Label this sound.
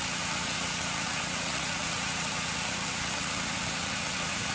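sawmill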